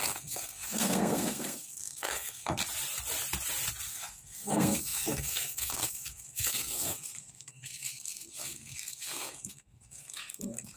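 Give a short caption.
Cardboard, paper and bubble-wrap packaging being torn open and unwrapped by hand: irregular rustling, crinkling and tearing with scattered sharp handling clicks and knocks.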